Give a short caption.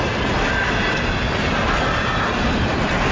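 Last cars of a freight train rolling past at a level crossing.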